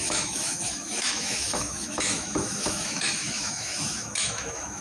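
Felt duster wiping marker off a whiteboard: a series of short, soft knocks and scuffs at irregular intervals over a faint steady hiss.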